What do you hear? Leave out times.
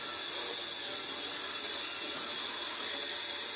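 Large band saw running and cutting through a log on its sliding carriage table: a steady, even noise with a strong hiss.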